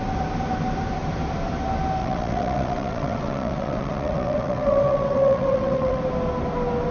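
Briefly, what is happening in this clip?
Several outdoor tornado warning sirens wailing at once, their pitches slowly rising and falling out of step with one another, over a steady low background rumble. The sirens are sounding a tornado warning.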